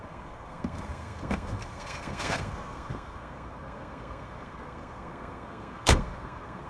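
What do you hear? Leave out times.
Doors on a Volvo FL truck slamming shut.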